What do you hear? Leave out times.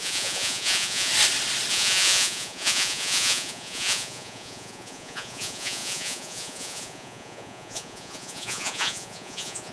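Live swimming crabs shifting in an aluminium tray.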